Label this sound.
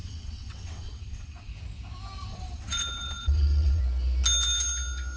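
service bell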